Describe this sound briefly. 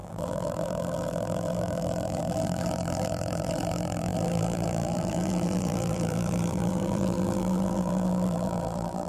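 Porsche 997.2 GT3 RS's 3.8-litre flat-six on a straight-piped custom exhaust.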